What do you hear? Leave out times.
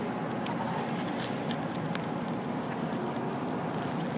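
Police cars and a pickup truck passing slowly and close by in a procession, a steady sound of engines and tyres on the road.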